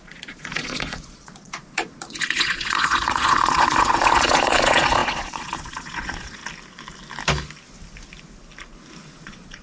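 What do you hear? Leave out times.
Liquid poured from a blackened kettle into wooden kuksa cups: a few light knocks as the kettle is handled.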